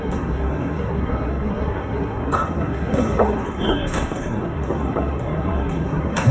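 A few light clinks of kitchen dishes and utensils being handled on the counter, over steady room noise, with a louder knock near the end.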